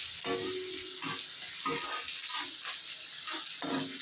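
Chopped onions and whole spices sizzling in hot oil in a steel kadai, stirred by a perforated steel ladle that scrapes and clinks against the pan several times over the steady sizzle. The onions are at the golden-brown stage of frying.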